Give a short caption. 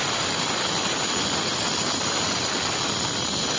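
Handheld electric angle grinders cutting carved stone lattice panels: a loud, steady high whine over a grinding hiss.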